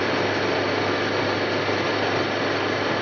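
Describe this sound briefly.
Spiral bevel gear cutting machine cutting the teeth of a metal spiral bevel pinion with its spinning face-mill cutter head: a steady, dense mechanical rattle of cutting over a constant low hum.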